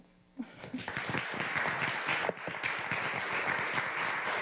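Audience applauding. The clapping starts about half a second in, builds quickly and then holds steady.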